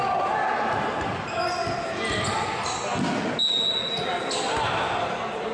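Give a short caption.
Basketball game in a large gymnasium: a basketball bouncing on the hardwood floor among players' and spectators' voices, all echoing in the hall.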